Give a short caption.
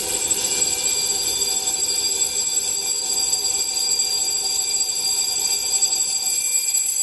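Electric gong bell ringing continuously inside a glass bell jar.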